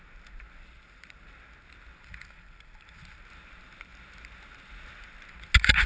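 Skis sliding over packed snow, a steady hiss, with a low wind rumble on the microphone and faint scattered ticks. About five and a half seconds in, loud rough bursts of noise break in.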